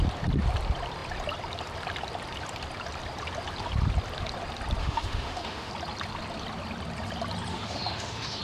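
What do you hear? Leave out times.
Shallow mountain stream running over rocks, a steady rush of water.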